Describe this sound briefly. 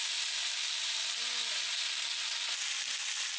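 Spice-coated potatoes and vegetables sizzling steadily in hot oil in a kadai.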